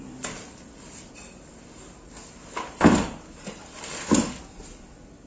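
Plastic office-chair parts being handled: a scatter of light knocks and clatter, with two louder knocks about three and four seconds in.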